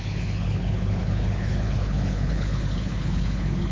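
Engine running steadily at one low, unchanging pitch, with a haze of road traffic noise.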